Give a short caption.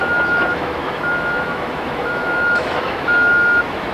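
Heavy construction machinery working.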